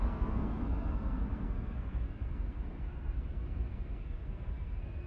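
Boeing 737-800's twin CFM56 turbofans at takeoff thrust during the takeoff roll: a loud, steady jet roar with a deep rumble that eases slightly over the few seconds.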